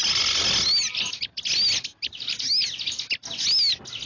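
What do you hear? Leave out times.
Bird-lure recording of several small songbirds' calls mixed and overlapping, played as bait to draw small birds.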